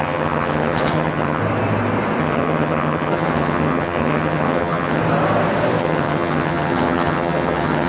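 Crickets chirping in a steady, high-pitched trill.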